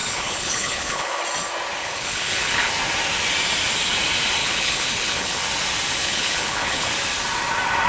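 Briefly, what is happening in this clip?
Power grinding of saw-blade steel: a bench belt grinder running with the ulu blank pressed against the belt. The sound changes several times.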